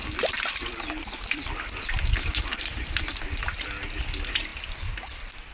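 Small amounts of water dripping and trickling from a water-pump line that is being cleaned out, with many small ticks and taps throughout.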